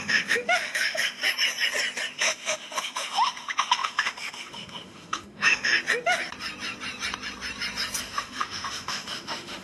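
Laughter in quick, repeated bursts, breaking off briefly about halfway through and then resuming.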